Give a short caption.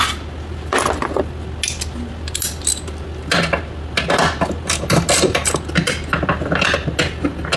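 Hand tools and metal engine parts clinking and clicking as they are handled and set down.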